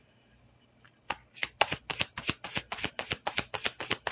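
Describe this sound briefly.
Tarot deck being shuffled by hand.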